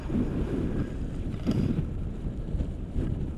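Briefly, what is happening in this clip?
Wind of a paraglider's flight rushing over the camera's microphone, swelling and falling in uneven gusts.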